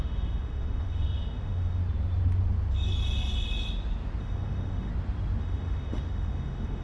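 Steady low rumble of motor vehicles, with a brief high squeal about halfway through.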